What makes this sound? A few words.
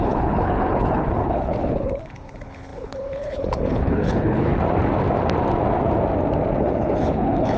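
wind noise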